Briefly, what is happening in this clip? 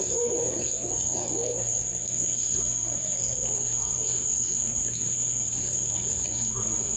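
Steady, high-pitched trilling of a cricket chorus over a low hum.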